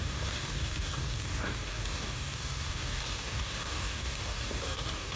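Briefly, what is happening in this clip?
Crackling, sizzle-like rustle of paper and hot salt as a paper-wrapped, salt-baked chicken is unwrapped and lifted out of a clay pot over a wood fire, with scattered small clicks.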